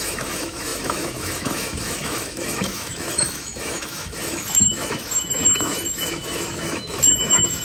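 Cow being milked by hand: squirts of milk hitting the frothy milk in a steel bucket, repeating in a steady rhythm.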